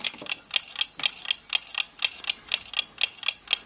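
A mechanical clock ticking steadily, about four ticks a second.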